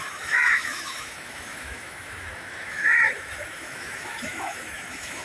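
A bird calling twice, two short calls about two and a half seconds apart, over faint background hiss.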